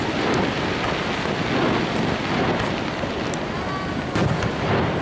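Fireworks bursting, with a sharp bang about four and a half seconds in, over a steady rushing noise and crowd voices.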